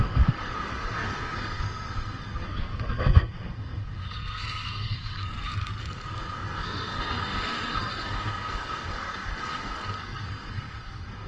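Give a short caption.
Spinning reel being cranked, its gears giving a steady whir, over wind buffeting the microphone.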